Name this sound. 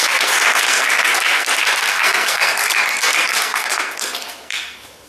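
audience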